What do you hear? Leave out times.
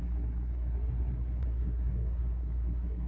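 A motor running with a steady low rumble.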